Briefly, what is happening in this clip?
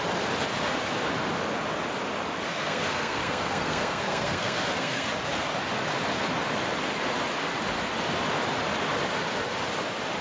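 Ocean surf: small waves breaking and washing up onto a sandy shore, a steady rush of water.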